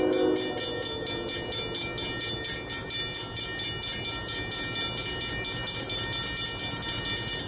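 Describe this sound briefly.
Grade-crossing bell ringing steadily while an approaching Norfolk Southern freight, led by GE ES44AC 8062, blows its multi-note air horn for the crossing.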